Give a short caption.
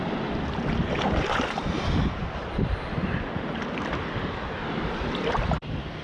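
Wind buffeting the microphone over choppy shallow water washing and sloshing, with a few brief louder splashes.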